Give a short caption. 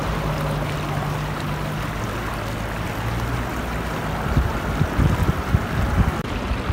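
Shallow river water running and rippling over stones, a steady rushing.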